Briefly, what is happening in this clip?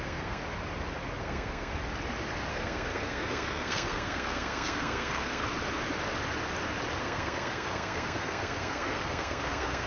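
Creek water spilling over a low concrete weir and rushing over rocks.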